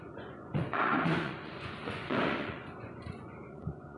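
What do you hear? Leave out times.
Handling sounds.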